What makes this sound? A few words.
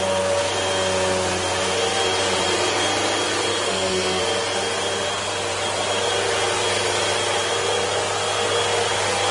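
vacuum cleaner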